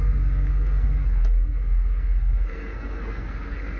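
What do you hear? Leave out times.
AM General HMMWV M998's 6.2-litre diesel V8 idling steadily, still cold from a fresh start.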